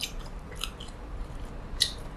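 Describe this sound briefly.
A person chewing pizza close to the microphone: faint, irregular wet clicks and smacks of the mouth.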